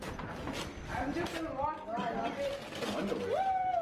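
Gift wrapping paper being torn open by hand in a quick series of rips, with voices murmuring, and an excited "Woo!" near the end as the gift is uncovered.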